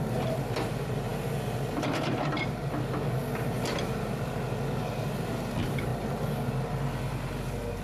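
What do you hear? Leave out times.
Hitachi hydraulic excavator's diesel engine running steadily under load as it digs, with scattered knocks and scrapes as the bucket works the soil.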